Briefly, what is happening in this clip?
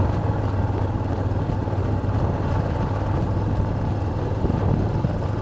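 Steady low drone of a motor vehicle's engine and road noise while driving along, heard from aboard the vehicle.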